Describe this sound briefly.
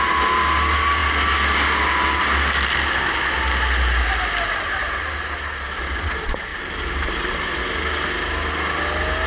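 Racing kart's engine heard from on board, revving up in long rising sweeps and dropping away again several times as the kart accelerates and slows for corners, over a steady low rumble.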